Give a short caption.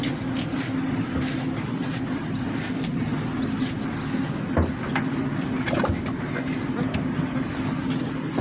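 A motor running steadily with a low, even hum, and scattered light knocks and clicks over it.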